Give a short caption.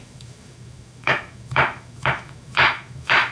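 Kitchen knife chopping a bar of Lush Rainbow Fun into small pieces against a wooden cutting board.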